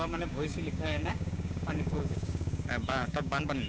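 An engine running steadily with an even low pulse, under people's voices.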